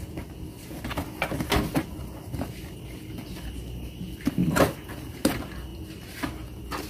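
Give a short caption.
Scattered light knocks and pats as two baby monkeys scramble and wrestle on a motorbike's seat.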